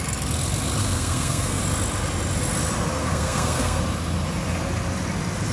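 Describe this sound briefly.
Heavy diesel engines running at an earthmoving site.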